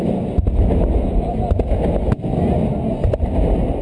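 Fireworks bursting overhead: a string of sharp bangs at irregular intervals, some coming in quick pairs, over a dense low rumble of crowd noise and voices.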